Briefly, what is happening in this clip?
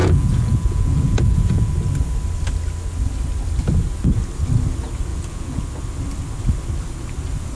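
Small metal parts of a Harken winch being scrubbed and handled while old hardened grease is cleaned off, heard as scattered sharp clicks and knocks. A steady low rumble runs under it throughout.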